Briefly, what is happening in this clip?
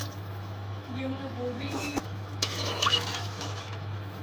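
Metal ladle stirring a watery curry in an aluminium pot, with scattered scrapes and clinks against the pot.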